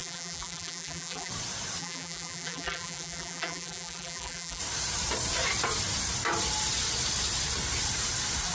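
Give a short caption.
Crab cakes frying in oil on a flat-top griddle with a steady sizzle, and a metal spatula clicking and scraping against the griddle several times.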